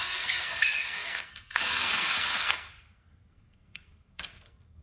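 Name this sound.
torch, drill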